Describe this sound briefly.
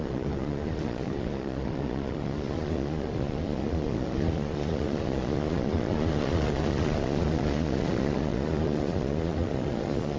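Ocean surf breaking and washing up a sandy beach among rocks.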